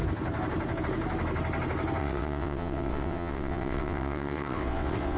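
Field Marshall diesel engine running steadily under load, driving the hoist of a concrete lift mixer while the clutch lever is worked to raise the water-filled hopper. The clutch has just been tightened to stop it slipping under load. A regular ticking, about two to three a second, joins in near the end.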